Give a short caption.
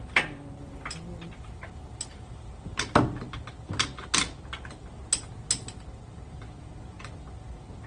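Irregular metal clicks and knocks of a pry tool worked against the CV axle and transmission to pry the right front axle out.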